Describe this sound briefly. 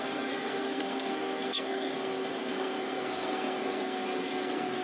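Water spraying from a garden hose onto a car during a hand wash.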